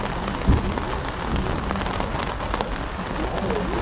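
Steady rain falling on an umbrella held just above the phone, many small drop ticks over a constant hiss, with one dull thump just under a second in.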